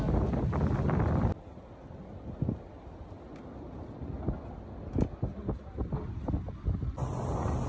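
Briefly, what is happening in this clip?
Wind buffeting the microphone on a motorboat under way, over the low steady hum of the boat's engine.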